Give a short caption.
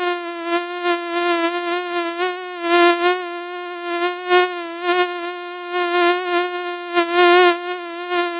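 Common house mosquito (Culex pipiens) whining in flight: one steady, buzzy high note that wavers slightly in pitch and swells louder and softer many times over.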